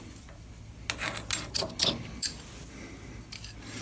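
A drill chuck on a lathe tailstock being loosened by hand and a twist drill bit drawn out of it: after a quiet first second, a few small metallic clicks, the sharpest about two and a half seconds in.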